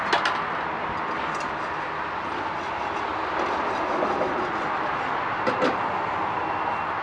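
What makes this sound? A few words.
background noise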